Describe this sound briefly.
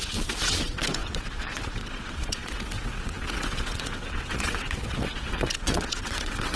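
Mountain bike ridden down a dirt trail, with a steady rush of wind on the microphone, the tyres crunching over the ground, and frequent clicks and rattles from the bike over bumps.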